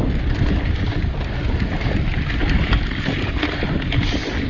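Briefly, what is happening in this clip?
Wind buffeting the microphone of a handlebar-mounted camera on a mountain bike at speed, over the steady rumble of tyres on a dirt trail and frequent rattles from the bike going over bumps.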